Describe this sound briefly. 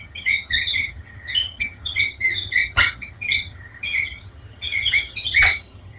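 Dry-erase marker squeaking against a whiteboard while a word is written: a run of short, high squeaks in clusters, one for each stroke, with a couple of sharper taps of the marker tip.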